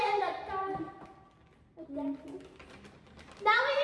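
A girl's voice calling out loudly in drawn-out sounds the speech recogniser could not make into words, once at the start and again near the end, with a short lower voice in between.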